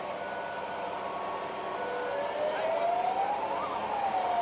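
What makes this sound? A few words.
siren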